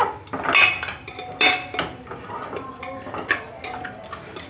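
Metal potato masher pushed down through soft boiled vegetables in a pressure cooker, its head knocking against the pot's metal bottom: a few sharp clanks in the first two seconds, then lighter taps.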